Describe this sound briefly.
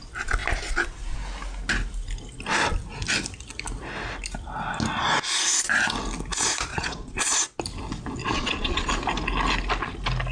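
Close-miked eating sounds: chewing and slurping spicy stir-fried ramen noodles, with many irregular wet mouth clicks and smacks.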